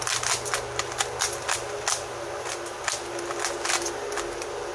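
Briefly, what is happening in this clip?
GAN 3×3 speed cube's plastic layers being turned quickly by hand.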